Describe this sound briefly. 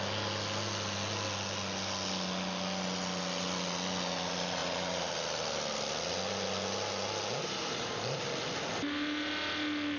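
A John Deere pulling tractor's engine running hard under load.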